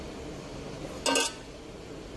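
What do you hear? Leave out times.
Metal tools and engine parts clanking against each other in about half a dozen irregular sharp strikes, each with a short ringing tail.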